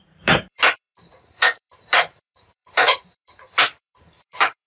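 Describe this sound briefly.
A wooden mallet tapping a hand chisel to carve motifs into a wooden clock face.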